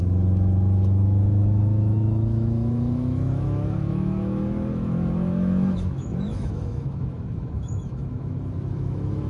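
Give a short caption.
The turbocharged EJ20X flat-four of a 2011 Subaru WRX hatch, heard from inside the cabin as the car pulls under boost.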